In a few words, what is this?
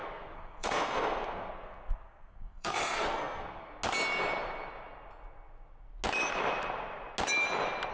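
pistol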